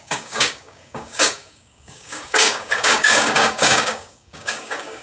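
Knocks and metallic clattering of tools and small hardware being handled: a few separate knocks, then a run of clicks and rattles about halfway through.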